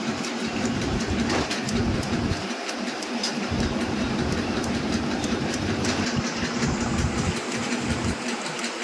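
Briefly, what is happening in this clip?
Barber's scissors snipping over a comb in a long run of repeated metal clicks, over a steady background hum.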